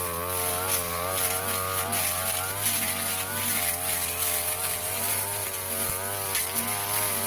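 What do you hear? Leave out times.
A Yasuka backpack brush cutter's engine runs continuously as it cuts grass and weeds, its pitch wavering up and down as the cutting head meets the vegetation. Scattered sharp ticks sound over the engine.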